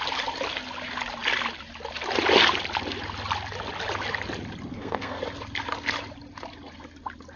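Shallow pond water splashing and trickling as hands stir it and scoop or pour it into a plastic tub, with a louder splash about two and a half seconds in.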